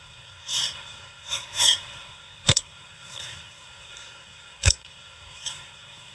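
Computer mouse clicking: two sharp single clicks about two seconds apart, with a few softer short hissy noises in between.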